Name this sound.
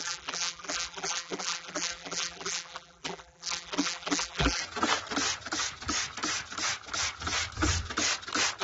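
spray bottle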